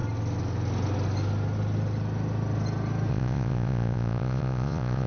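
A vehicle's engine running steadily: a constant low hum that doesn't change.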